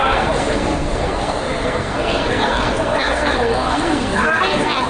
華勛市場, Zhongli Dist., Taoyuan City - Traditional market
Traditional market, Traffic sound, Binaural recordings, Sony PCM D100+ Soundman OKM II
Taoyuan City, Taiwan, 29 November 2017, 08:30